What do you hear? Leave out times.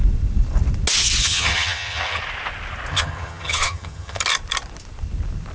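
A single shot from a Ruger American Gen II bolt-action rifle in .223 Remington.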